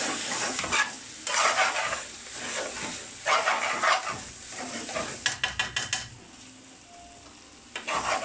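Chicken curry sizzling in an aluminium pan while a long-handled metal spoon stirs it in scraping sweeps about a second long, with a quick run of clicks from the spoon against the pan about five seconds in.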